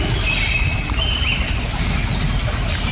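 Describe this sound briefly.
Outdoor background.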